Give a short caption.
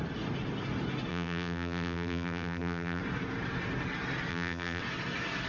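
Coach running at motorway speed: a steady engine drone mixed with tyre and road noise, heard from inside the cab.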